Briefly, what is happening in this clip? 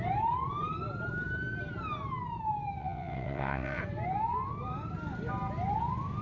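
Siren wailing.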